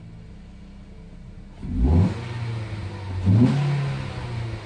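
A naturally aspirated Ford Focus four-cylinder engine, fitted with a larger 63 mm Mustang EcoBoost throttle body, idling cold. About two seconds in it is revved up sharply and held high, then given a second push about a second and a half later. It runs cleanly, with no sign of trouble from the new throttle body, and is heard from inside the cabin.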